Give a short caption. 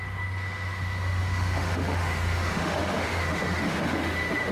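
A two-car LINT 41 diesel multiple unit passes over a level crossing: a low diesel rumble swells and fades.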